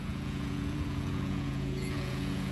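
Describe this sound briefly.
Small lawn-care power equipment engine running at high speed.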